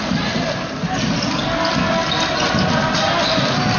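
A basketball being dribbled on a hardwood gym floor, a series of irregular bounces, over the steady murmur of the crowd in a large hall.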